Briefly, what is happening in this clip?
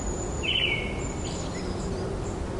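Forest birds calling.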